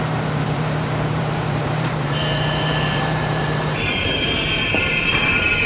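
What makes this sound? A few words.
subway train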